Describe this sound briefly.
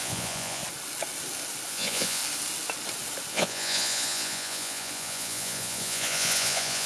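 Castor seed mixture boiling in a pot over a wood fire, sizzling and bubbling with a steady hiss.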